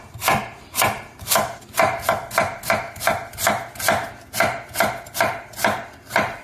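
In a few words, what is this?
knife chopping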